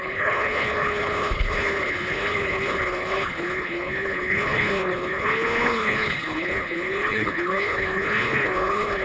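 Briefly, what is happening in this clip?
Boost-It turbocharged Polaris Pro RMK snowmobile's two-stroke engine running hard in deep snow, its pitch rising and falling with the throttle.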